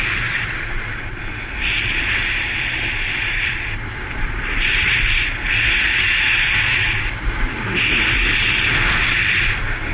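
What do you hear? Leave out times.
Skis or a board sliding over packed snow.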